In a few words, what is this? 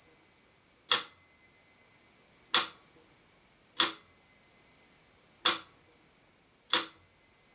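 metronome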